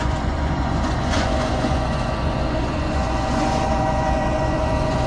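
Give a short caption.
Fendt 716 Vario tractor running steadily, with the whine of the McConnell hedge cutter's hydraulics and flail head.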